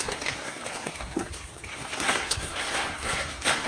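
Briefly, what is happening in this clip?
Armored melee: steel weapons striking plate armor and helmets, with dense clanks and knocks as armored fighters collide and shove.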